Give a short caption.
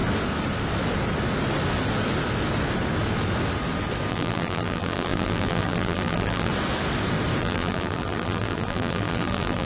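Electric RC plane in flight, heard from a camera taped to its airframe: its Turnigy 480 brushless motor and propeller run steadily under a loud, even rush of wind and airframe noise, with a thin steady whine through it.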